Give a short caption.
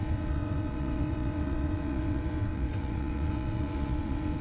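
Boeing 737-700's CFM56-7B jet engines and airflow during climb-out, heard inside the cabin: a steady deep rumble with several steady whining tones above it.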